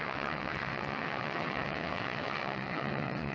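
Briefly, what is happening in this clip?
Formation of nine BAE Hawk T1 jets with Rolls-Royce Turbomeca Adour turbofans flying a display pass: a loud, steady jet roar.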